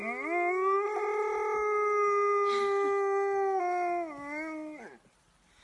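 Husky howling: one long howl that rises at the start, holds a steady pitch, then steps down and falls away about five seconds in.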